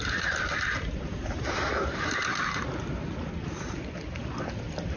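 Carp reel's drag giving line to a hooked carp in three short bursts of rapid clicking, the first right away and two close together about two seconds in: the fish is pulling line during the fight.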